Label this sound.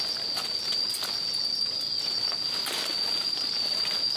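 cicada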